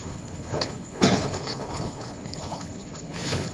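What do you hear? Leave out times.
Tabby cat lapping water from a clear plastic bowl.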